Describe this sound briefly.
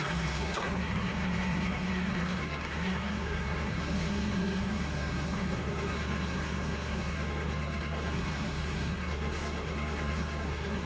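Case backhoe loader's diesel engine running steadily while the boom and bucket are moved.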